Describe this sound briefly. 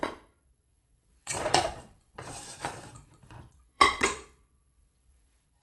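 Dishes being shuffled against each other: about eleven separate short bursts of clattering and clinking with silent gaps between.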